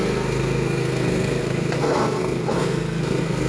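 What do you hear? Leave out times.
Small diesel engine of a TK13 mini excavator running steadily as the machine tracks and works its boom, its pitch shifting slightly at times. A few short knocks sound over it.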